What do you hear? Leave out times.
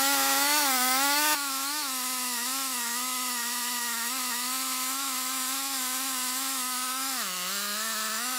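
Stihl MS 880 chainsaw's single-cylinder two-stroke engine running at full throttle while ripping a red oak log lengthwise in a chainsaw mill. The pitch sags and recovers again and again as the cut loads the saw.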